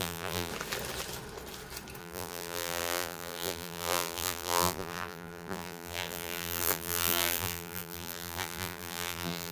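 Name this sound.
plastic packaging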